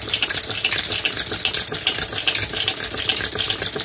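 Water trickling and splashing from the spout of an Empire toy water pump into its tray as a Tarot Stirling engine drives the pump by belt, with a light, regular ticking from the running mechanism.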